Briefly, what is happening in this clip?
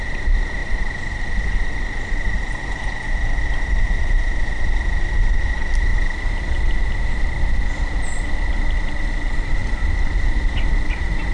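Steady, unbroken trilling of crickets in an evening chorus.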